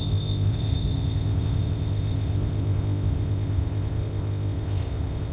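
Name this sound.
hum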